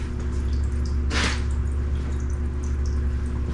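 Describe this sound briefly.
Aquarium filter trickling water with scattered small drips over a steady low hum.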